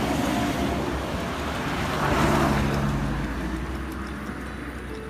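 A road vehicle passing: engine and tyre noise that swells to a peak about two seconds in, then fades away.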